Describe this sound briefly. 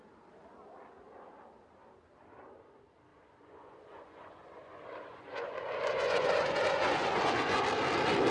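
Eurofighter Typhoon's twin EJ200 jet engines at display power.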